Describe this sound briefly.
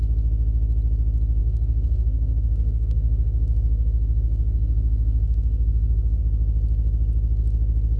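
Cold start of a Stage 3 tuned 2020 Subaru WRX STI's turbocharged 2.5-litre flat-four.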